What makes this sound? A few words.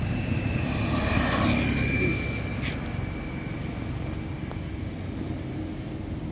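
road traffic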